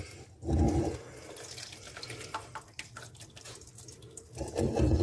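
Pasta water pouring out of a tilted pot through a clip-on silicone strainer and splashing into the sink, louder near the start and again near the end.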